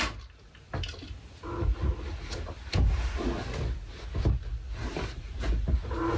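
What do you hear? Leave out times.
A large folding foam mattress being shoved, folded and dragged over a wooden floor: irregular thumps, scrapes and rustles.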